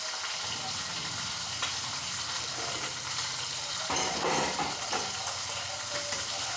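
Pork chops sizzling in a frying pan, a steady hiss. About halfway through, a metal pot lid clatters as it is lifted off a pot of rice and beans.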